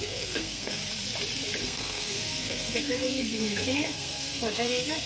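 Onions, carrots, beans and freshly added capsicum sizzling in hot oil in a kadhai, with a steady hiss, while a spatula stirs them, scraping and tapping against the pan.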